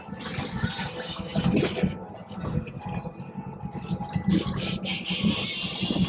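Sea water lapping and sloshing against a boat's hull, with scattered short clicks and knocks.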